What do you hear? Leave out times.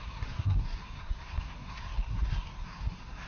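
A steady buzzing drone.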